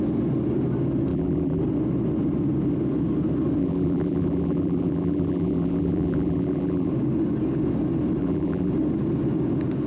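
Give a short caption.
Boeing 757 cabin noise in flight, heard from a window seat over the wing: a steady low rumble of engine and airflow that stays even throughout.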